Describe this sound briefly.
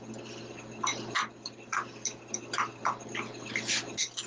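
Metal spoon mashing coconut oil into a gritty baking-soda and ground-rice mixture in a glass bowl: irregular scrapes and crunches with light clinks of the spoon against the glass.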